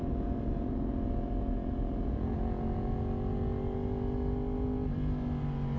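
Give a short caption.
2022 Yamaha R1 crossplane inline-four engine through an SC-Project aftermarket exhaust, running on the move, its revs climbing and falling repeatedly as the bike accelerates and slows.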